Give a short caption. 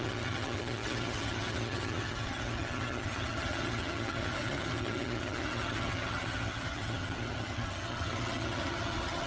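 100 hp crawler tractor's diesel engine running steadily as it drives across a wet field.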